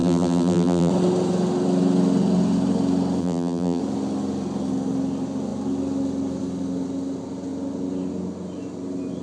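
Walk-behind lawn mower's small engine running steadily, growing fainter as the mower moves away.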